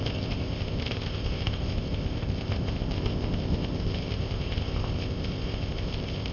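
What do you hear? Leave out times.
Bicycle tyres rolling on a crushed-stone trail, with wind noise on the microphone: a steady low rumble and a few faint ticks.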